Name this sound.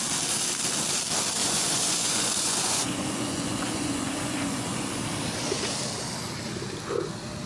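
gas torch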